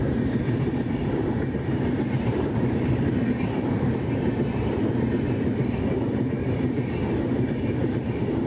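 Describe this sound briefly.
Indian Railways WDG-4 (EMD GT46MAC) diesel locomotive passing at speed.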